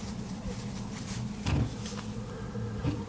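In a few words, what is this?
phone handling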